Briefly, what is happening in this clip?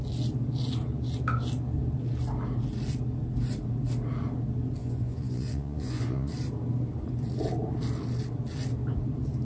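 Muhle R41 double-edge safety razor scraping through lathered stubble on the neck in many short, quick strokes, each a brief rasp.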